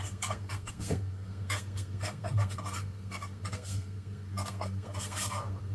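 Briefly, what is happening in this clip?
Black marker writing on journal paper: faint, irregular scratches of short pen strokes as words are lettered by hand.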